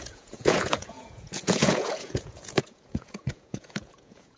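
Footsteps crunching over snow and crusted ice, followed by a few short, sharp snaps about two and a half to three and a half seconds in.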